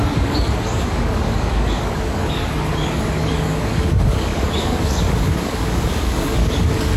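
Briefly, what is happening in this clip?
Small birds chirping over and over in short, high chirps above a steady low background noise.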